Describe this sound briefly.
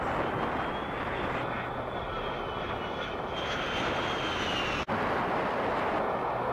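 Steady jet engine noise from a formation of an F-22 Raptor, an F-35 and a P-51 Mustang flying past.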